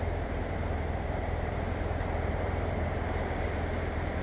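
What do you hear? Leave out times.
Wind rush on the microphone of a BMW F800GS motorcycle under way, over a steady low drone of the engine and road.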